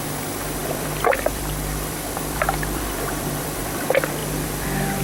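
River water slapping against a boat and the stone embankment wall, with a short splash about every second and a half over a low steady hum.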